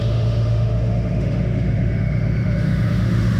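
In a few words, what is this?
train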